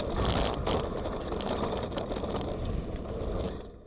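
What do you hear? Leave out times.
Mountain bike riding a dirt trail, heard from a handlebar-mounted camera: a steady loud rumble of wind on the microphone and tyres on dirt, with rattling and knocks from the bike over bumps. Several times the noise dips briefly and comes back with a sudden loud jolt.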